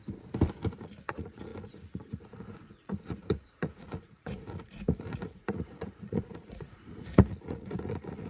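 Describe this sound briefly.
Irregular sharp knocks and taps.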